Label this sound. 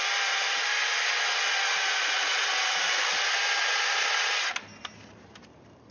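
chainsaw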